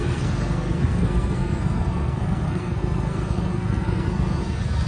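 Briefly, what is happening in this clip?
Tractor engine running steadily at low revs as the tractor drives past close by: a continuous low rumble.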